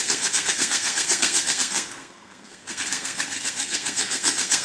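Wet blouse fabric scrubbed hand against hand with dish detergent, a quick rhythmic rubbing of several strokes a second that stops for under a second about two seconds in, then resumes. The scrubbing works the detergent into a crust of body oil and deodorant in the underarm.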